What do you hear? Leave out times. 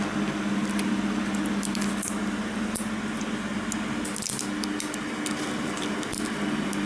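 Silicone rubber mould being flexed and peeled apart by hand to free cast resin wheels: scattered small clicks and crackles, a few sharper ones, over a steady low hum.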